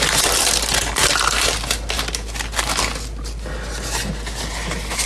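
Crinkling of a foil booster-pack wrapper and trading cards being handled, with a busy run of crinkles and small clicks over the first two seconds that then fades to faint handling.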